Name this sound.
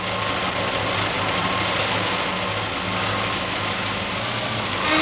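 engine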